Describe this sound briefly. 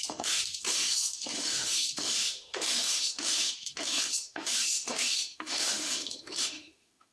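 Unpopped dried popcorn kernels stirred with a wooden spatula in a dark metal wok.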